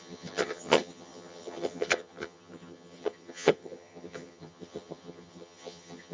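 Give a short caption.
Scattered light knocks and clicks from the bow-mounted electric trolling motor being handled on its mount. Faint water lapping against the inflatable boat's hull runs underneath.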